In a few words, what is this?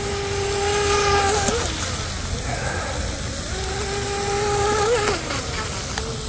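RC boat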